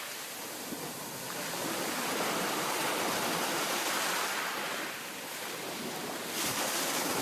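Sea waves surging onto a pebble beach, swelling and easing, with the loudest wave breaking about six and a half seconds in.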